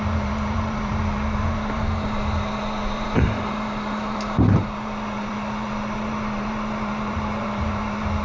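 Wagner Furno 300 electric heat gun running steadily as it warms up, its fan blowing with an even rush of air over a steady low hum. Two sharp clicks about a second apart near the middle stand out as the loudest sounds.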